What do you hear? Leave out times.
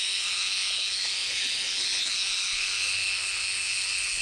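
Cordless electric hair trimmer buzzing steadily, unbroken, as it edges a hairline.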